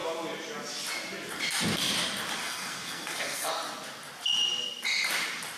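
Table tennis ball being hit back and forth at the start of a rally: three sharp clicks in the last second and a half, the first with a short ringing ping, in a reverberant hall with background voices.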